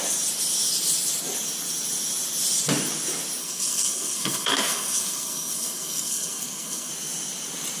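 Hand hammer tapping on a Detroit 3-53 engine front cover on a workbench: one sharp tap about two and a half seconds in, then two or three quick taps about a second and a half later.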